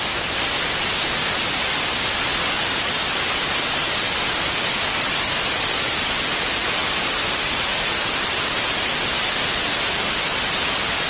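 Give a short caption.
Steady, unbroken static hiss, brighter in the treble, at an even level.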